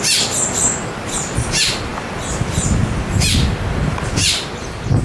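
Juvenile grackle begging for food from an adult: four loud, sharp, high calls about a second and a half apart, with softer chirps between.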